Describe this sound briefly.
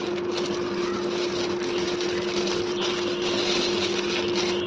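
Crumpled paper packing and a clear plastic bag rustling and crinkling in several bursts as small ceramic figurines are unwrapped by hand, over a steady low hum.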